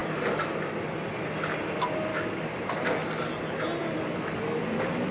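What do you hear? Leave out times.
Hydraulic excavator running steadily while its demolition shear grips and works a steel roof beam, with scattered metallic creaks and sharp clicks as the jaws bite.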